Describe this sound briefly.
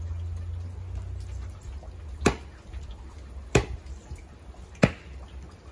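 Felling axe chopping and splitting firewood rounds on a chopping block.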